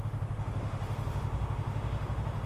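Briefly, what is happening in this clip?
Yamaha R3's parallel-twin engine running at low revs as the motorcycle rolls slowly, a steady low throb.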